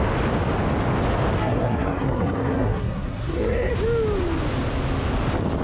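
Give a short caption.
Wind buffeting the microphone and water rushing past the hull of a motorboat running at speed, as a loud, steady rush.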